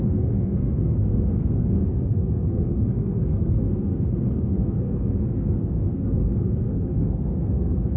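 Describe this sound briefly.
Steady low rumble of an Airbus A321 heard from inside the passenger cabin while the jet taxis, its engines at low taxi power.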